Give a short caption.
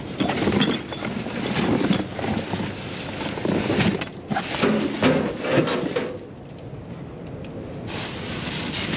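Rummaging through a steel dumpster: cardboard boxes and plastic bags rustling and crinkling.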